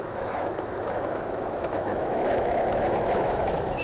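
Skateboard wheels rolling on concrete: a steady rumble that grows a little louder in the second half as the board comes in.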